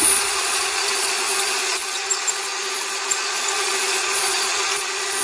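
Small handheld rotary tool spinning a drill bit in a steel screen-door hinge's hexagon-shaped hole, reaming it out to a round 6 mm bore so the hinge rod will slide through smoothly. The motor starts at once and holds a steady whine throughout, with a few sharp ticks of the bit catching the metal.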